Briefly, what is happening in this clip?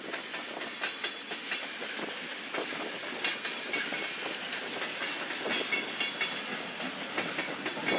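Freight train of tank cars rolling past, wheels clicking steadily over the rail joints.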